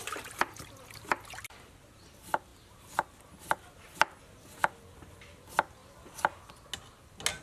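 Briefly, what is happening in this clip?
Kitchen food preparation.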